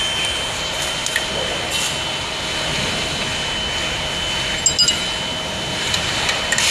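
Steady mechanical hum and hiss with a constant high whine, broken by a few light metallic clicks and clinks, a couple about a second in and a short cluster near the middle.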